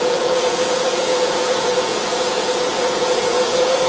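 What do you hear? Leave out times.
Steady, loud rushing of a heating tool warming the metal tip used to melt a notch into a jet pump's plastic wear ring.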